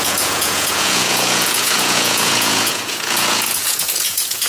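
Engine of tree-care power equipment running under throttle, its note shifting in pitch; it gets louder about a second in and drops back near three seconds.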